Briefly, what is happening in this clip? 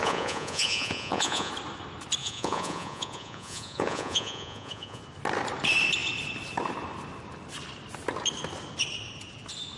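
Tennis rally on an indoor hard court.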